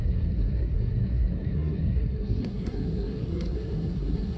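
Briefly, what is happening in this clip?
Jet airliner cabin during the takeoff roll: the engines run at takeoff power over a heavy, steady rumble from the wheels on the runway.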